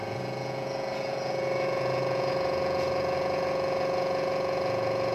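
Izumi Max OM 0724 24-litre oil-less air compressor running, its motor-driven pump giving a steady hum with a high whine. It grows a little louder over the first two seconds, then runs evenly.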